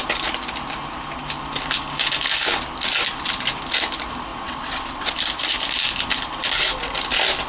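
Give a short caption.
Trading-card packs being opened by hand: foil pack wrappers torn and crinkled in quiet, short rustling bursts scattered throughout.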